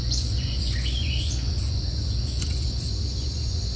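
Steady, high-pitched chorus of insects chirring, over a low steady rumble.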